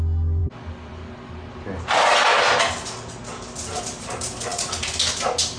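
A dog gives a loud bark about one and a half seconds in. It is followed by a run of light clicks and jingles from the dog's nails and collar as it walks up.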